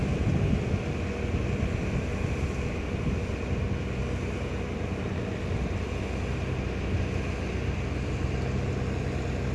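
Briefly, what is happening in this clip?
Steady low hum under a constant outdoor hiss.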